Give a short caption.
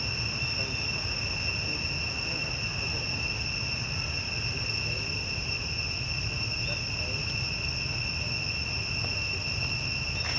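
Steady high-pitched drone of insects, unbroken throughout, over a constant low rumble.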